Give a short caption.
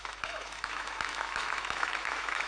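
A congregation applauding, starting just after the opening.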